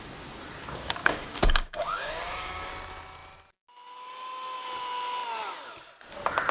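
Electric hand mixer with its beaters in a glass bowl of cake batter. A few clicks come first, then the motor whines for about two seconds. After a short break it runs again with a steady whine for about two seconds, winds down, and a few more clicks follow.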